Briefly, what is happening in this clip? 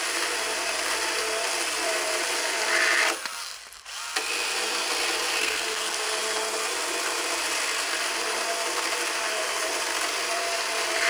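Makita DUC101 18V cordless pruning saw, a small battery chainsaw, cutting through a log.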